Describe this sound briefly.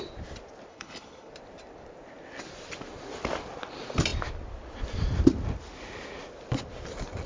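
Metal frame of a heavy-duty camp stretcher being handled: scattered sharp clicks and knocks with some scraping as anti-sway bars are fitted to its legs, and a couple of duller thumps as the frame is set down and shifted.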